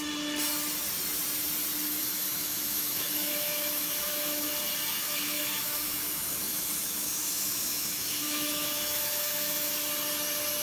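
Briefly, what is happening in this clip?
Acctek AKM1325C automatic-tool-change CNC router cutting a wood panel: a steady, high spindle whine over a loud hiss of cutting.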